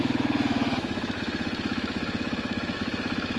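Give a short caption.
Dirt bike engine running steadily at low speed while being ridden.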